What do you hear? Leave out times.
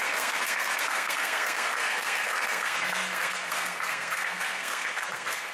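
Concert audience applauding, gradually dying away.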